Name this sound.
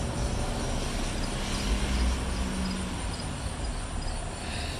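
insect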